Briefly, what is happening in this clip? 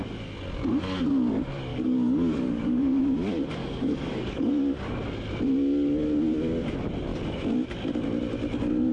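Dirt bike engine being ridden off-road, revving up and down again and again as the throttle is worked.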